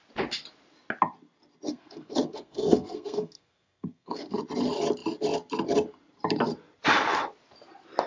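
Steel chisel paring and scraping wood in a series of irregular strokes, some short and sharp, a few drawn out for about a second.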